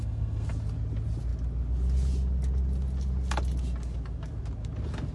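Pickup truck engine running as the truck drives off, heard from inside the cab: a steady low hum that deepens and grows louder about two seconds in and eases again near four seconds. A sharp click sounds about three and a half seconds in.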